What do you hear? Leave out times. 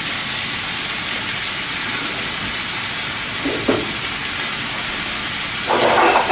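Steady sizzle of food frying in a hot pan, with a wooden spoon stirring broccoli in a saucepan.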